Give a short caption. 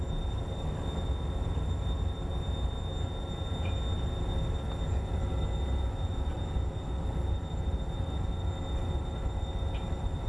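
Loud steady drone of running heavy industrial machinery, with a constant high whine over it.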